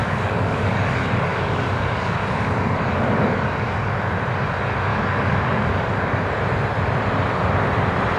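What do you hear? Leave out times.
Steady jet noise from a pair of McDonnell Douglas F-15 Eagles on final approach, a continuous rushing sound of their twin turbofans that swells only slightly.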